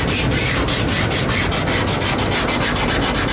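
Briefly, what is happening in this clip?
Cloth pad rubbing walnut wood stain into a wooden chest's surface in quick, repeated wiping strokes.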